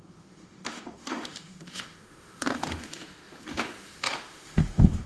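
Small plastic parts and a mic cable being handled: irregular clicks and knocks against a wooden tabletop, with a few heavier low thumps near the end.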